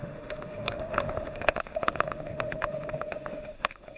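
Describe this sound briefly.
Underwater sound picked up by a submerged camera over a coral-rubble seabed: a steady hum with a dense, irregular crackle of sharp clicks and occasional low rumbling swishes of moving water.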